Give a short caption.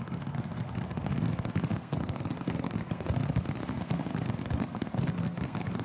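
Fireworks finale: a dense, unbroken barrage of aerial shell bursts, deep booms overlapping one another with crackle between them.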